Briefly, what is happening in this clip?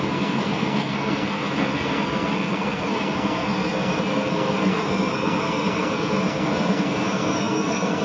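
Sikorsky S-58DT helicopter's coupled Pratt & Whitney PT6T turboshaft engines running on the ground with the rotors turning during start-up.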